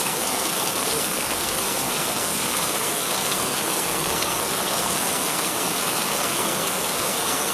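Heavy rain falling steadily: an even hiss of drops on wet ground.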